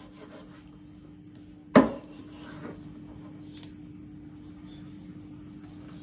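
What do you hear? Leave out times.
Knife and meat being handled on a plastic cutting board by a steel sink.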